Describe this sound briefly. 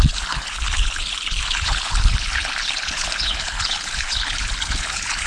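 Water poured steadily from a plastic bucket into a hollow in a pile of sand and cement, splashing as the dry mix is wetted for mortar, with scattered low thumps.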